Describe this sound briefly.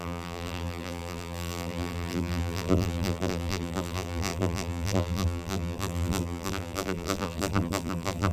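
Hammer blows on timber, nailing an upright wooden cabin post to the hull's beam.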